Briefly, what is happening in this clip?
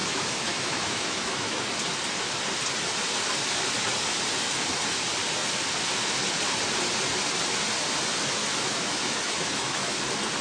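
Steady rain hissing throughout.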